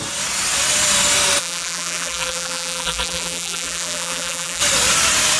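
Air-powered orbital sander running on a panel: a steady loud hiss with a whine that wavers slightly in pitch, building up over the first second.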